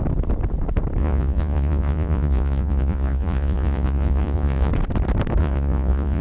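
Wind rushing over the microphone of a moving car, over a steady low rumble of road and engine, with frequent small pops.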